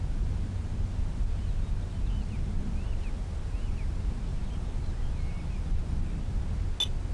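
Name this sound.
noise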